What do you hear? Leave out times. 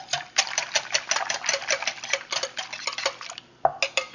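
Wire whisk beating a thin egg and lemon juice mixture in a glass bowl, the wires clicking rapidly against the glass, after a brief pour of the liquid into the bowl.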